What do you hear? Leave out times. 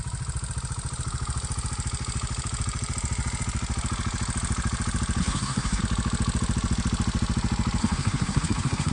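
Beta Alp 200 motorcycle's single-cylinder, air-cooled four-stroke engine idling with a steady, even beat, getting gradually louder as the microphone moves in close to the engine.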